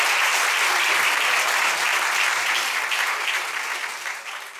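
Audience applauding, fading out over the last few seconds to silence.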